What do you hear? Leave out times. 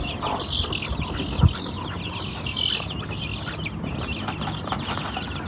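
A group of chicks peeping without pause, many short high cheeps overlapping.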